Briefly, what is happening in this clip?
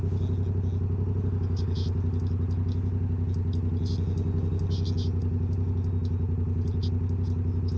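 Yamaha R7 parallel-twin engine through a Toce full-system aftermarket exhaust, running at a steady speed and holding an even pitch, with no revving or gear changes.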